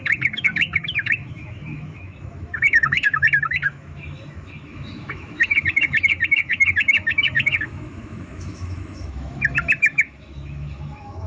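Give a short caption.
Female yellow-vented bulbul giving its chattering breeding call ('ngecuplik').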